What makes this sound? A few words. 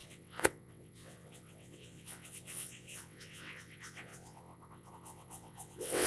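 rustling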